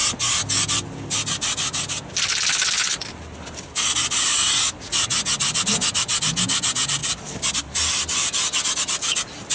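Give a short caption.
Dupli-Color High Heat aerosol spray can hissing in many short on-off bursts.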